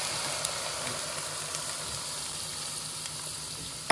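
Hot oil sizzling in a stainless steel pan of fried gram dal and dry red chillies as rice, sour curd and coconut batter is poured in; a steady hiss that slowly dies down.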